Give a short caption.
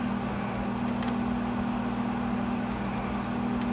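Overhead projector's cooling fan running with a steady hum, while a marker writes on the transparency with a few faint ticks.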